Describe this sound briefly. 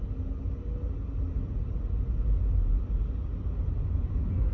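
Cabin noise of a Volkswagen Polo GT on the move: a steady low rumble of engine and tyres on the road, with a few faint clicks.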